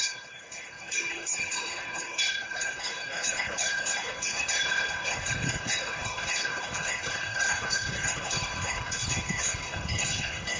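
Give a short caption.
Many cowbells on a walking herd of cows ringing and clanking without a break, several bells at different pitches overlapping.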